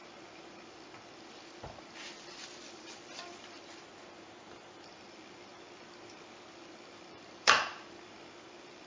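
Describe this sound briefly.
Wooden wire soap cutter cutting a log of cold process soap.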